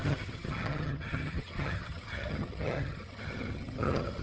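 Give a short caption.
YT Jeffsy 27.5 mountain bike descending a dirt singletrack at speed: tyre noise on the dirt, rattling and knocking of the bike over roots and rocks, and wind on the microphone.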